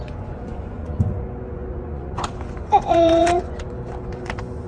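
Light clicks and taps from handling a sand-art bottle and funnel over a faint steady hum, with one short held vocal note about three seconds in.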